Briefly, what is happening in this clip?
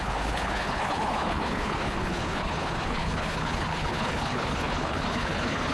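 City street traffic.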